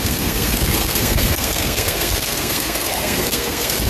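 Steady rain falling, with scattered single drops ticking close by.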